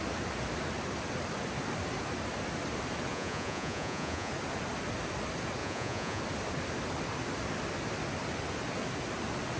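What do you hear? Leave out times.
Steady, even rushing of a flowing stream, unbroken throughout.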